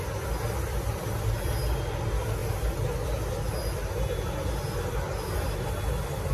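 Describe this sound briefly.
Steady hum and noise of a FEDAR FD61915A 15-head wide-format dye sublimation printer running.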